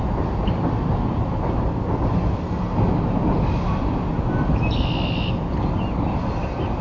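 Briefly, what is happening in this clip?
Double-stack container freight train rolling across a steel trestle bridge: a steady low rumble.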